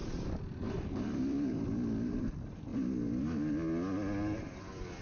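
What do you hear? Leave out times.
250 cc Yamaha motocross bike engine under hard riding, its pitch climbing and dropping again and again as the rider twists the throttle, shifts and backs off for corners. Wind buffets the microphone throughout.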